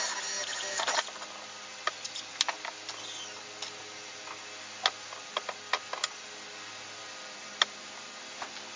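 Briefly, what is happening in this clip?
Hands working on a plywood box and threading a rope through it.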